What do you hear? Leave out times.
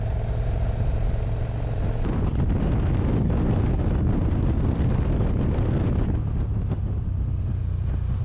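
KTM 1290 Super Duke R's V-twin engine running while the motorcycle is ridden, with wind rushing over the microphone.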